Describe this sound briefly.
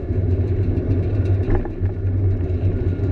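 Scooter engine running at a steady cruise, heard from on board the moving scooter: a loud, even low drone, with other scooters riding close ahead.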